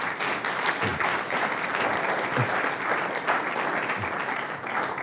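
Audience applauding: many hands clapping steadily, dying away near the end.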